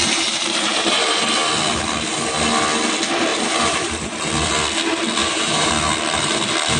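200 W pulsed fiber laser cleaning head firing on a stained board, a steady buzzing hiss of the beam ablating the surface, with a low steady hum underneath.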